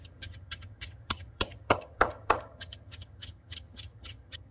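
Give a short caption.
Knife chopping food on a cutting board.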